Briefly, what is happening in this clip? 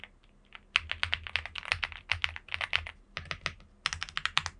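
Typing on a Chilkey ND75 mechanical keyboard with EF Dopamine Blue switches in an O-ring mount.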